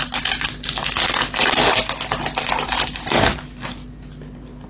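Foil wrapper of a Yu-Gi-Oh! trading card booster pack being torn open and crinkled by hand, a dense crackling that stops about three and a half seconds in.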